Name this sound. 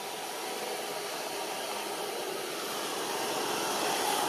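background noise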